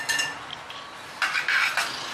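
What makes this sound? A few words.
spoon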